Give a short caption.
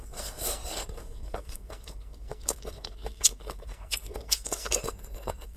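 A person chewing and crunching food, with a dense run of short crackling clicks from the mouth and food.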